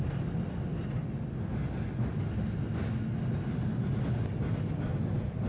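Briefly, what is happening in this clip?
Railcar running along the track, heard from inside the passenger compartment: a steady low rumble of engine and wheels.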